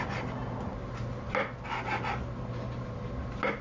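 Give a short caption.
A knife slicing a kimbap roll on a wooden cutting board.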